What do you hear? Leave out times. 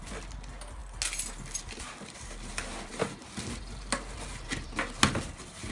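Cardboard shipping box being cut open with a key and its flaps pulled back.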